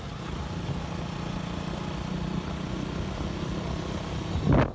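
Engine and road noise of a moving vehicle: a steady low drone, with a brief loud rush of noise near the end.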